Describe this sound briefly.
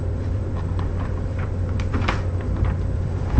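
Paper and cardboard being handled: a few light rustles and sharp taps.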